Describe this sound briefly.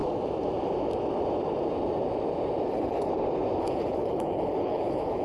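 Homemade waste-oil burner's electric blower forcing air through the burner pipe into a bucket fire of cardboard and pine.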